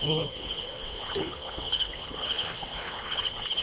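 Night insect chorus: crickets chirping in short repeated pulses over a steady high hum. A brief low voice sound comes just after the start, and a few faint knocks follow.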